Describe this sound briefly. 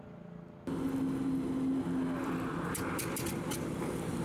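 Unlimited hydroplane's Lycoming T55 turbine engine running, with a whine that sinks and rises in pitch.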